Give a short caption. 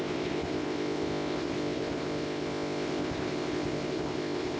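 Bass boat's 150 hp outboard motor running steadily at cruising speed, with wind and water rushing past.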